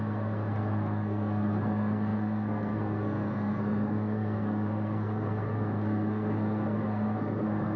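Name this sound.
lawn mower engine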